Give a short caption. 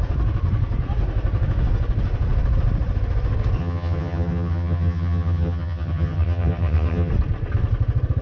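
Motorcycle engine running steadily as the bike rides along a dirt road.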